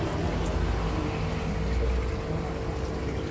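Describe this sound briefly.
Steady water noise from aquarium filters and air pumps, running water and bubbling over a low hum.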